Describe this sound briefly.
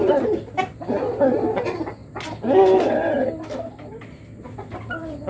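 Young chickens clucking.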